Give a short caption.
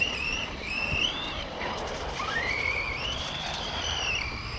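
Brushless electric motor of a radio-controlled off-road truck whining as the throttle is worked. Its pitch climbs in a long rise, drops back.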